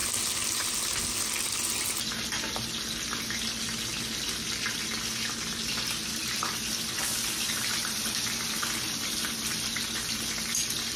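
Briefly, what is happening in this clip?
Egg-battered eggplant slices sizzling in hot oil in a nonstick frying pan: a steady frying hiss, with a few sharp clicks scattered through it.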